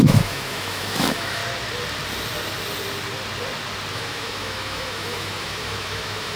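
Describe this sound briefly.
Dressmaking scissors snipping through satin and lace fabric, faint.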